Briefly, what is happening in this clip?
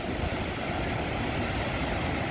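Heavy storm surf, waves of 20 to 30 feet, breaking on rocks and cliffs: a steady, deep wash of noise with no single crash standing out, and wind on the microphone.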